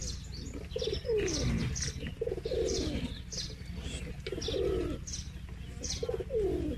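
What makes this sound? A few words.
dove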